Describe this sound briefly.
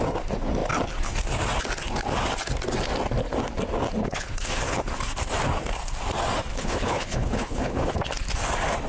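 Freezer frost being bitten and chewed: dense, continuous crisp crunching and crackling of powdery ice.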